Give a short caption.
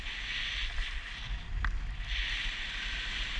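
Snowboard sliding over snow.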